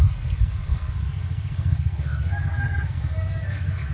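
A rooster crowing faintly in the background, a drawn-out call starting about two seconds in, over a steady low rumble.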